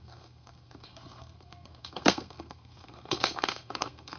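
Toy packaging of clear plastic blister and cardboard crackling and crinkling as it is bent and pried apart by hand, with one loud crackle about two seconds in and a run of crackles near the end.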